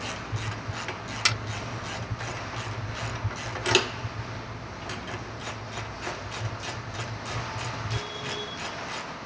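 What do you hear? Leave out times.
Ratcheting 9/16 socket wrench clicking in quick runs as 3/8 bolts are tightened to fix a light-fixture arm to a metal pole, with a few sharper metal knocks among the clicks.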